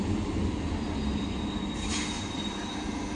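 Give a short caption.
Indian Railways EMU local train rolling along the track toward the listener: a steady rumble of wheels on rail, with a faint high-pitched whine above it.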